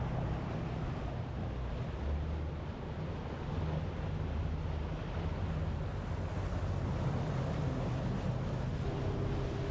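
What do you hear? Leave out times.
Boat under way: wind buffeting the microphone and water rushing past the hull over the running Suzuki outboard.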